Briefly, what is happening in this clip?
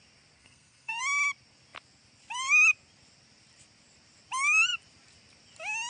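Baby macaque crying.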